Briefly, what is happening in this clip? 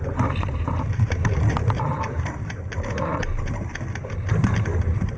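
Wind buffeting an onboard camera microphone over water rushing along the hull of an 18ft racing skiff under sail.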